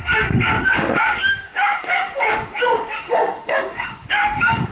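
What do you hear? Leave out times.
Dogs barking over and over in quick succession.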